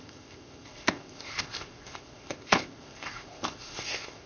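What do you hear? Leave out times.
Handling noise: irregular clicks, taps and rustling of hard objects being moved about.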